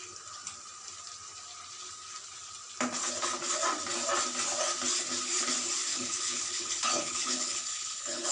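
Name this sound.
frying pan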